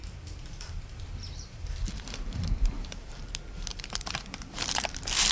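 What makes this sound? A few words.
plastic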